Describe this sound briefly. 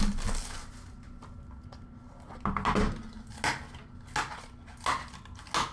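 Hands handling trading cards and a card box.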